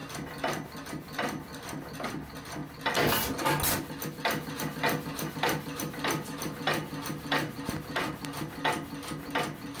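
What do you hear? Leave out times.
New Holland 1 1/2 horsepower hit-and-miss engine running.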